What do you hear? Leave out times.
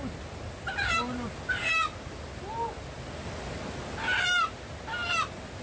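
Wild chicken caught in a trap, squawking in distress.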